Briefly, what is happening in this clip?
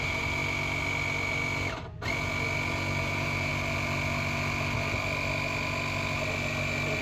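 Portable thermal fogging machine being started, giving a steady high-pitched whine over a low rumble.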